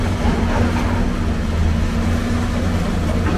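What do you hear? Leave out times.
Heavy diesel machinery running steadily while an excavator handles scrap metal in a dump truck bed.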